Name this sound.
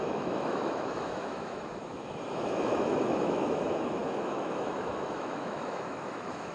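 ocean waves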